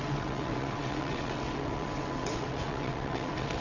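Room tone: a steady hum and hiss with a thin, steady high tone running through it.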